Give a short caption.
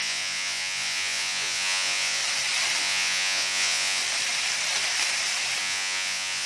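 Diced onion, capsicum, carrot and tomato sizzling in oil in a nonstick frying pan, with now and then a soft scrape of a wooden spatula stirring them.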